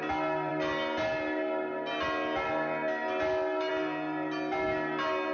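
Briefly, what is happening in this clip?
Full peal of the church's swinging bronze bells, rung together in volée rétrograde and heard from inside the belfry. Strikes overlap densely and without pause over a steady hum of ringing tones.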